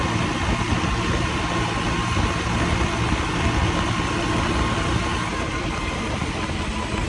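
Swaraj 855 tractor's three-cylinder diesel engine, fitted with a turbo and a modified injection pump, running steadily under load at road speed.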